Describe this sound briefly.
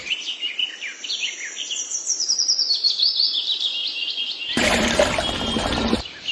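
Birds chirping and singing throughout.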